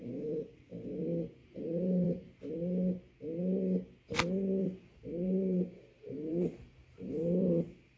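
Male pouter pigeon cooing to call his hen for mating: about nine short coos in a steady series, roughly one a second. A single sharp click falls about halfway through.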